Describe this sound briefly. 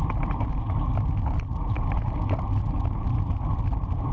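Wind rushing over the microphone of a bicycle's handlebar-mounted camera during a fast road-race ride: a steady, loud low rumble.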